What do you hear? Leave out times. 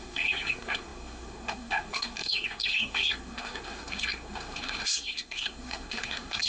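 Pet budgerigars chattering: a continuous run of short chirps and warbles.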